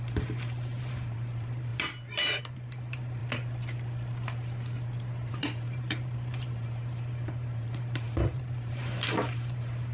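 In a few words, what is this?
spoon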